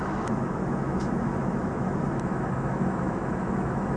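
Steady cabin noise of an Airbus A330-900neo airliner in cruise, heard from a window seat beside the wing: a low, even rush of airflow and the Rolls-Royce Trent 7000 engines.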